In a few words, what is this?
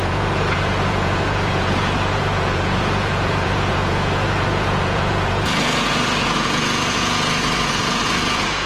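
motor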